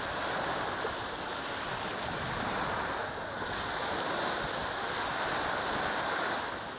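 Small waves washing up onto a sandy shore, the surf swelling and easing in slow rises and falls, loudest a little past the middle.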